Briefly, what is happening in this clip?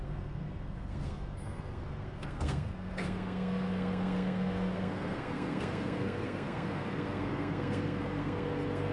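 Madrid Metro Line 10 train running.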